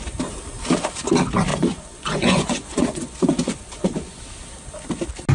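A puppy barking at its own reflection in a mirror: a string of short, separate barks with brief gaps between them.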